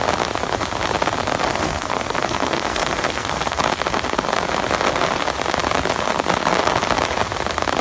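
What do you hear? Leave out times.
Steady rain falling: a dense, even hiss of rainfall with many fine ticks of single drops hitting nearby surfaces.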